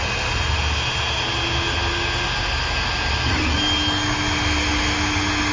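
Creality Ender 3D printer running a print: a steady whir of its cooling fans with a low hum, over which the stepper motors sing in held tones that change pitch as the print head moves, one short tone about two seconds in and a longer one from about halfway through.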